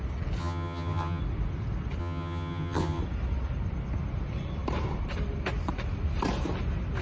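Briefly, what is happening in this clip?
Tennis ball struck by a racket: three sharp hits.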